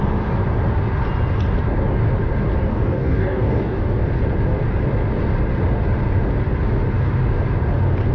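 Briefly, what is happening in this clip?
Steady wind rushing over a GoPro action camera's microphone while cycling, mixed with road traffic noise from passing cars.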